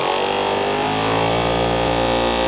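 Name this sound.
electric motor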